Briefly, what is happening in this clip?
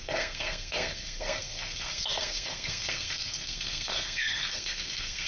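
Whole spices and chillies sizzling and crackling in hot mustard oil in a clay pot, the tadka stage when the spices are fried until they crackle.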